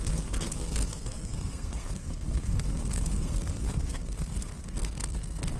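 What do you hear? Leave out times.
Mountain bike riding fast down loose dirt and gravel singletrack: the tyres crunch and the bike rattles, with many quick clicks and knocks over bumps, under a low rumble of wind on the microphone.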